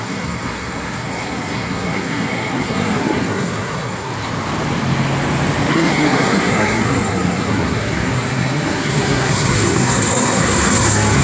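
Road traffic passing on a wet street: cars and pickups going by with engine and tyre noise, growing louder from about halfway as vehicles pass close.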